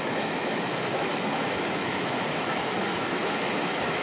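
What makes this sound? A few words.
train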